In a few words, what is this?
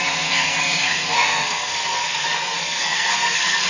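gas torch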